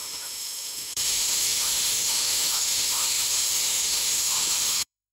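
A steady hiss that starts abruptly about half a second in and cuts off suddenly near the end.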